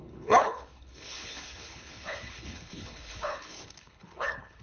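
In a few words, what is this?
dog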